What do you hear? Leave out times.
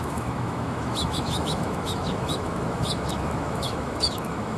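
Eurasian tree sparrows chirping: scattered short, sharp chirps, a few louder ones in quick clusters.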